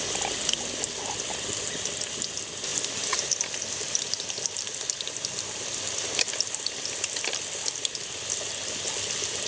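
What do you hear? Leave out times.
Food sizzling in hot oil with a steady hiss.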